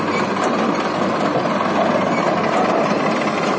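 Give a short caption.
Mahindra Arjun 555 DI tractor's four-cylinder diesel engine running steadily at an even level.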